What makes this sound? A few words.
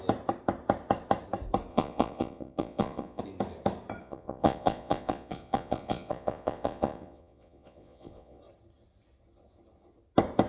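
wooden spoon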